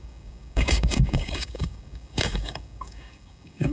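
Small plastic wiring connector being worked off the convertible top's locking microswitch housing: a cluster of light plastic clicks about a second in, then one sharp click a little past the middle.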